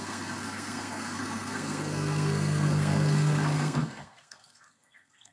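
Front-loading washing machine mid-wash: a steady motor hum under wet towels sloshing in the drum's water, louder from about one and a half seconds in. The sound cuts off suddenly about three and a half seconds in.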